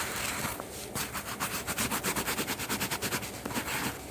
Sound of me drawing with a pencil.
writing, paper, newspaper, picasso, drawing, Pencil, art